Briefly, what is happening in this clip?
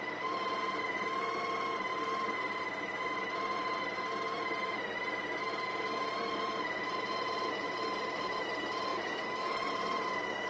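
Breville Barista Express's built-in conical burr grinder running steadily, a loud motor whine holding one pitch as it grinds coffee beans into the portafilter. This is the automatic dose cycle, started by pushing the portafilter against the grinder's switch.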